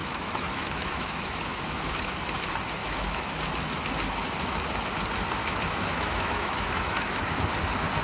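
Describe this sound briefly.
Several HO-scale model trains running at once over pointwork: a steady metallic rolling rattle of small wheels on rails, with light clicking over the turnouts, growing slightly louder as more trains move.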